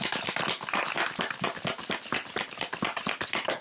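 A deck of oracle cards being shuffled in the hands: a fast, even run of card clicks, about ten a second.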